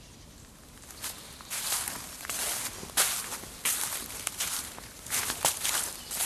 me walking on dry leaves in a forest in early spring
birds, field-recording, footstep, forest, leaves, step, walk, walking